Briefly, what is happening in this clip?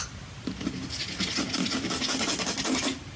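Pen scratching across paper as ink strokes are drawn.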